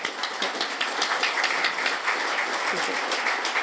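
Audience applauding: many people clapping together, steady and fairly loud.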